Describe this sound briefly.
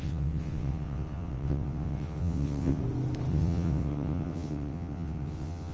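Dodge Grand Caravan minivan driving off at low speed, heard from inside the cabin: a steady engine hum and rumble.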